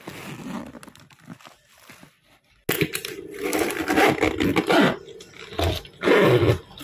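A suitcase zipper is pulled, faintly. After a short silence come louder scrapes, rattles and knocks as a hard-shell suitcase is lifted and its telescoping handle is slid and worked.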